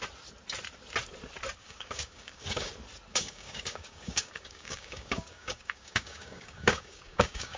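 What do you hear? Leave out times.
Garden hoes chopping and scraping through loose, freshly dug soil.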